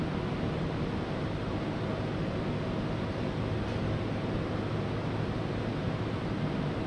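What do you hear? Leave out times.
Oxy-acetylene cutting torch flame running steadily, a continuous rushing hiss, as it heats a pressed-on transmission gear so that it will come free from its shaft.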